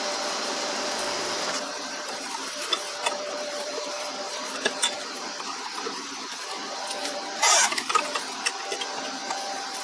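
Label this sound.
hand tools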